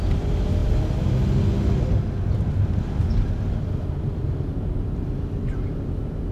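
Motor vehicle driving on a road, a steady low rumble of engine and road noise.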